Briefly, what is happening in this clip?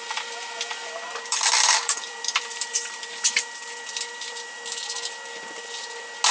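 Quick clicks and clatter of hand tools and parts being handled on the engine's cam cover.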